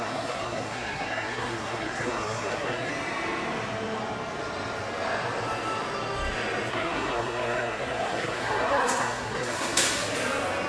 Cl., Medellín, Belén, Medellín, Antioquia, Colombia - Mall Alpes
Se escucha personas hablando, el sonido de bus, el sonido de cosas siendo arrastradas, el viento, música.